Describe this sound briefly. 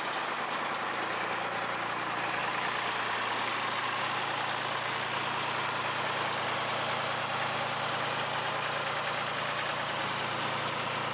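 Vineyard tractor's engine running steadily under way.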